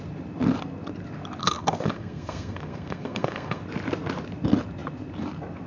Sound effects > Human sounds and actions
Comiendo nachos
Effect of someone eating nachos.